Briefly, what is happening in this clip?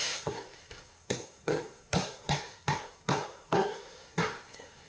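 Steel trowel scraping and slapping thinset mortar onto the back of a large floor tile (back-buttering). A few softer swipes come first.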